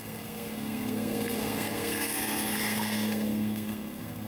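Steady motor-engine drone, swelling in about half a second in and holding. A faint sizzle comes from Spam and soy sauce frying in a metal canteen cup.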